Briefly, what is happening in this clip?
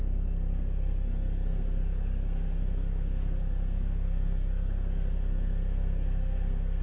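Mini excavator's diesel engine idling steadily.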